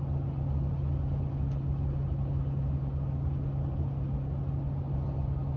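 Steady low drone of road and engine noise inside a moving minivan's cabin, with a constant deep hum under an even rumble.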